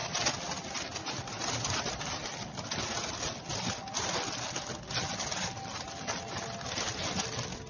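Parchment paper crinkling as a hand smooths and presses a crossed sheet down into a foil-lined baking tray, a dense crackle of rapid small clicks. It stops suddenly near the end.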